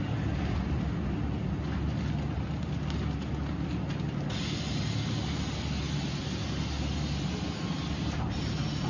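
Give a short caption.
Quilt vacuum packing machine running with a steady low mechanical hum.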